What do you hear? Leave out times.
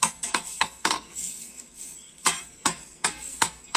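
A hand hammer striking the red-hot tip of a steel crowbar on a small anvil, forging the cutting end of a well-digging crowbar.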